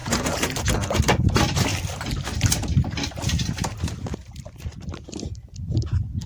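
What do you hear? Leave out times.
Water lapping and splashing irregularly against a small fishing boat's hull, with a steady low rumble underneath.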